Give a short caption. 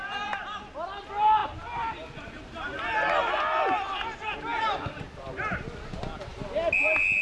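Indistinct shouting from players and spectators at an Australian rules football match, voices overlapping throughout.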